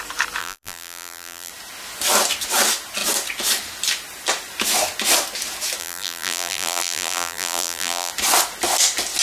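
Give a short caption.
Fingers rubbing quickly over watercolour paper, lifting dried masking fluid off the painted wave lines.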